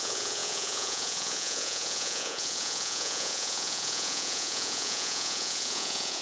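Echo 1 Robinson Armament polymer XCR-C airsoft electric gun firing on full auto from an 11.1 V LiPo battery: a continuous rapid rattle of the gearbox cycling. There is a momentary break about two and a half seconds in, and the firing stops near the end.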